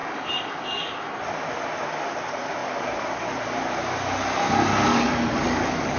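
Steady motor-vehicle engine rumble, growing louder about four and a half seconds in and then easing off.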